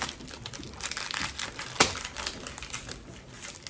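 Foil Pokémon booster pack wrapper crinkling as it is handled and opened, with small ticks of cards being handled; one sharp click about two seconds in.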